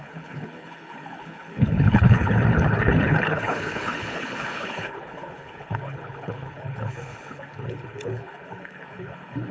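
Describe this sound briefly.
Scuba diver's exhaled bubbles from the regulator, heard underwater.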